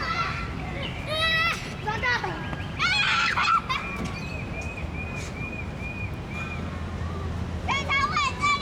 Peace Memorial Park, Sanchong Dist., New Taipei City - in the Park
in the Park, Children Playground, Birds singing, Traffic Sound
Rode NT4+Zoom H4n